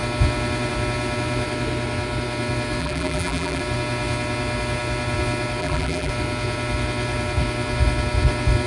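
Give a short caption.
A steady electrical hum made of several thin steady tones.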